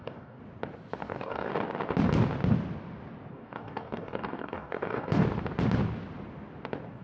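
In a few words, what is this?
fireworks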